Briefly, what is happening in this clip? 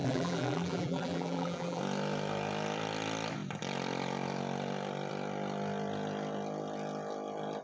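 A motor vehicle engine running steadily.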